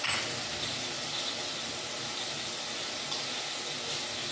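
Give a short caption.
Minced meat and onion sizzling steadily in oil in a pot, with a few light clicks and knocks of a bamboo-lidded spice jar being handled.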